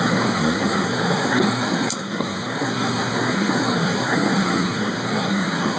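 Low room tone: a faint steady electrical hum under a light hiss, with two small clicks about one and a half seconds in.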